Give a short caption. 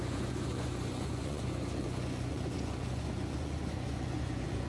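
Tractor diesel engine running steadily at constant speed, driving a PTO-mounted water pump that is pumping flood water out of a field.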